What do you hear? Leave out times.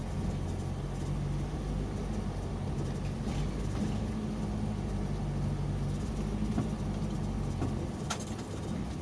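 Vehicle engine running with road noise, heard from inside the cabin while driving along a street.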